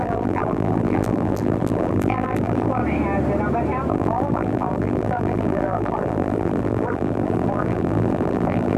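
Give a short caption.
Indistinct speech over the cabin public-address system above the steady drone of a Boeing 737-800 cabin in flight.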